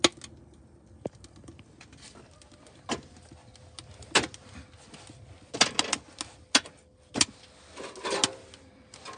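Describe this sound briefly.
Wood fire crackling in a metal bucket under a smokehouse.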